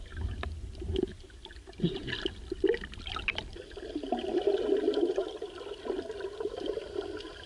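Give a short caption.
Water sounds picked up by a camera filming underwater: a muffled wash of moving water and bubbling, with irregular pops and clicks.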